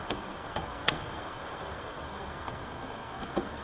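A few light clicks and taps from an RV window being handled and fitted into a cutout in a van's side wall, over steady background noise.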